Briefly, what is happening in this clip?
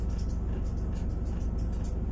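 Grooming scissors snipping fur in several runs of quick cuts, with pauses between runs, over a steady low hum.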